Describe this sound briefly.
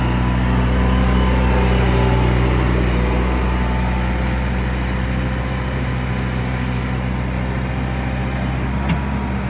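Tennant S20 rider sweeper running, its engine note steady while it drives and sweeps.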